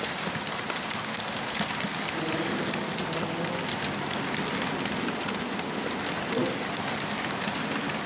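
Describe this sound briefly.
HO scale model freight cars (plastic tank cars and covered hoppers) rolling past on metal track: a steady rattling hiss of small wheels on the rails.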